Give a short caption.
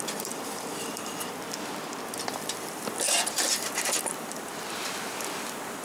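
Scattered clicks and clinks of small gear being handled.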